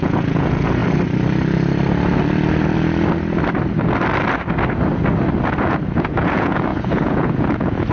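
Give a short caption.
Motorcycle engine running while riding through street traffic.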